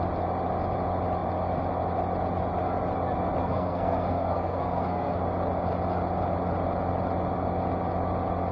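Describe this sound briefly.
Outboard motor on a small flats skiff running steadily at high speed with the hull planing, along with water rushing past the hull.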